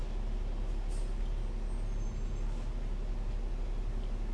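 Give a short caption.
Diesel engine of a KMB Alexander Dennis Enviro500 MMC double-decker bus idling steadily while the bus stands still, heard from inside the cabin as an even low hum and rumble.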